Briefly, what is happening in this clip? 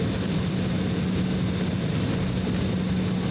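Steady cabin drone inside an Embraer E190 airliner taxiing, its two GE CF34 turbofans at low thrust. A constant low rumble carries a steady low hum and a faint high whine.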